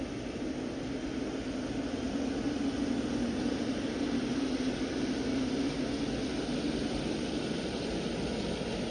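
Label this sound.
jet engine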